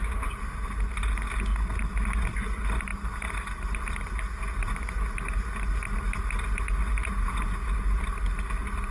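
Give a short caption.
Vehicle driving along a gravel dirt road, picked up by an outside-mounted camera: a steady heavy rumble of engine and wind buffeting, with scattered crackles of gravel under the tyres.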